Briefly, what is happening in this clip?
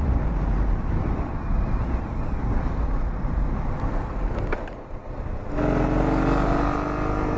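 Motorcycle riding at highway speed, its engine running under heavy wind noise on the handlebar-mounted camera's mic.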